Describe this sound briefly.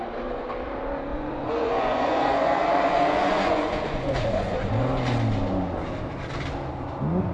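Rally car engines accelerating hard through the gears as cars pass on the asphalt stage, the pitch climbing and dropping with each shift.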